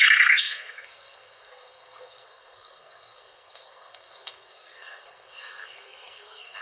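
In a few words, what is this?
songbird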